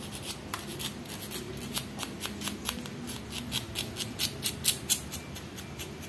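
Emery board filing the tip and side of a natural fingernail in quick short strokes, several light scratches a second. The nail edge is being smoothed and sealed against chipping.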